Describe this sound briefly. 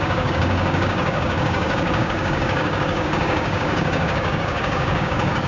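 Electric sugarcane roller juicer running with a steady hum, over continuous background chatter of a busy crowd.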